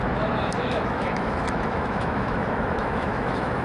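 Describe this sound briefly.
Outdoor ambience at an athletics track: distant voices over steady background noise, with a few brief sharp clicks or taps scattered through.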